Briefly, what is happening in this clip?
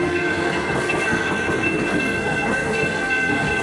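Level crossing warning bells ringing continuously at a fast, even rate while an electric suburban train passes, its motors giving a rising whine.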